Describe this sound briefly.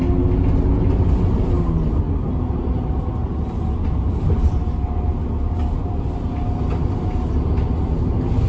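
Town bus heard from inside the cabin: the engine runs over a steady low rumble of road noise, its pitch gliding up and down several times.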